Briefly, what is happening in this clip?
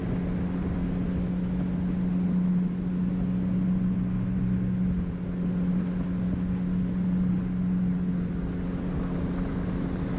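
Outboard motor of a small aluminium boat running steadily under way, a constant hum that holds one pitch.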